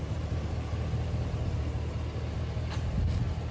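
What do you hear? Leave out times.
Pickup truck engine idling steadily, a low even hum.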